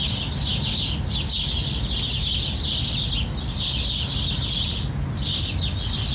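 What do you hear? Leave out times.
Dense, unbroken chorus of high, rapid chirping that goes on steadily, with a steady low hum underneath.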